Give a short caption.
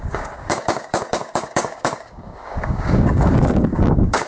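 Pistol shots fired in quick strings during an IPSC practical shooting stage: a run of about eight rapid shots, a low rumble in the pause.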